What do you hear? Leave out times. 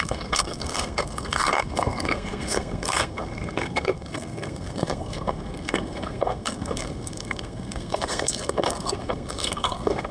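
Close-miked eating of pepperoni pizza: irregular crunchy bites into the crust and wet, crackly chewing.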